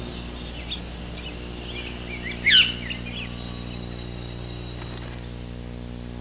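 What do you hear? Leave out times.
A thrush singing scattered short phrases of quick falling notes.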